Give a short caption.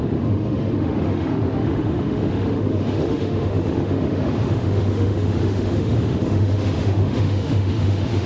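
Lashup of BNSF GE diesel-electric locomotives working hard upgrade under load.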